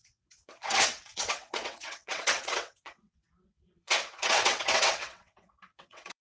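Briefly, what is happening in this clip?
Plastic lip gloss tubes clattering and rattling as a hand rummages through a drawer of lip products: a few short clicks.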